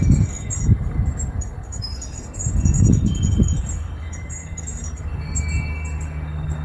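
Wind chimes, among them a small glass furin wind bell, tinkling in the breeze: many quick clinks with ringing tones. Gusts of wind rumble on the microphone, easing off about halfway through.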